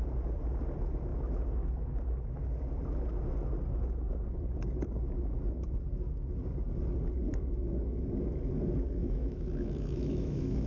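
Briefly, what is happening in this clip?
Wind buffeting and road vibration on a handlebar-mounted camera's microphone while a bicycle is ridden at speed: a loud, steady low rumble, with a few faint clicks from bumps in the path.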